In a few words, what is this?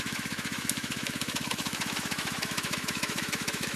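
sickle bar mower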